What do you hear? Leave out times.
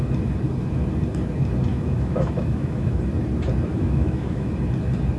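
Steady low rumble of a TGV running on the track, heard from inside the passenger carriage, with a few faint clicks and rattles scattered through it.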